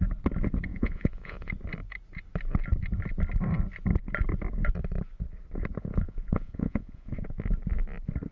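Workout noise on a rubber gym floor: irregular thuds and knocks from kettlebell handling and bodies dropping to the floor in burpees, over a low rumble.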